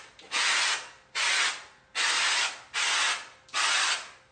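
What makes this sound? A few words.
aerosol spray can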